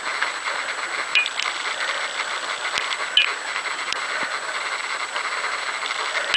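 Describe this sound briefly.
Steady rush of a mountain stream flowing over rocks.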